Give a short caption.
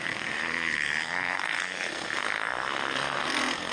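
Motocross dirt bike engine heard on board, revving up and falling off again and again as the rider accelerates and backs off around the track.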